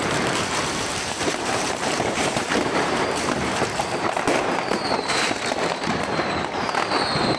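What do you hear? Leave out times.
Fireworks: many rockets and firecrackers bursting and crackling in quick, overlapping succession, with a few louder bangs.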